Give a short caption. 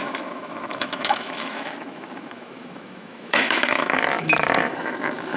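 Several small spinning tops whirring and scraping on a wooden board, with sharp clicks and clacks as they knock into each other and the objects around them.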